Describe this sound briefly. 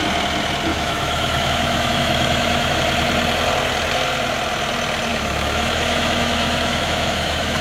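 Vermeer PD5R pile driver's engine running steadily.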